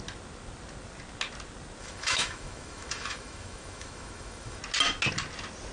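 Plastic clacking from a Lego brick-firing rifle shooting small bricks: a short burst of sharp clicks about two and a half seconds in and a louder burst of several clicks about five seconds in, with a few faint single clicks between. The later burst comes as a brick knocks over a standing Lego plate.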